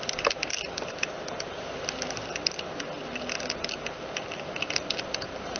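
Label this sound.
hand tools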